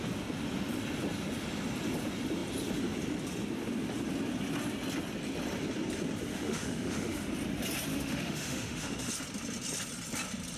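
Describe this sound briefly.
BB 63000-class diesel-electric shunting locomotive running as it hauls a short train past: a low engine rumble that builds as it approaches, is loudest as it goes by and slowly eases off.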